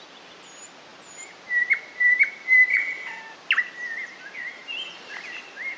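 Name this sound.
thrush nightingale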